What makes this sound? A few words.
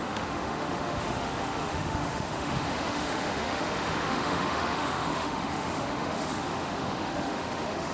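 bird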